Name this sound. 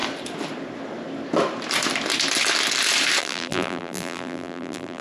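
foil bag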